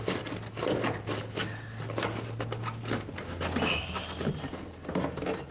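Hands working a stuck cabin air filter out of its plastic housing: scattered clicks, scrapes and rubbing of the filter frame against the plastic.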